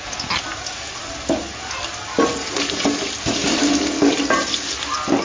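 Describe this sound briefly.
Chopped onions and carrots sizzling in hot oil in a metal pot, with a steady hiss.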